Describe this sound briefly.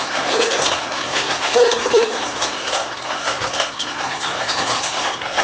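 Airedale terriers eating from stainless steel bowls: metal bowls clattering as they are set down and nosed about, with a run of quick crunching and clicking as the dogs eat.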